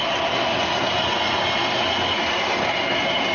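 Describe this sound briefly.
Lionel O-gauge model train running on its track: the locomotives' motors give a steady electric hum and whine, and the wheels rumble as the string of hopper cars rolls past.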